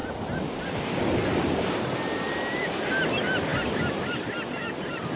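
Sea surf washing, with many short bird calls over it; the whole sound fades in at the start and fades out near the end.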